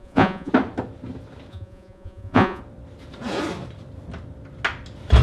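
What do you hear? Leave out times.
Wooden kitchen cabinet doors and the cans and cups on their shelves being handled.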